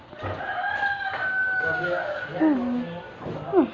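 A rooster crowing once in the background: one long held call that falls away at the end.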